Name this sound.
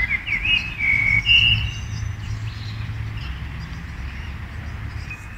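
bird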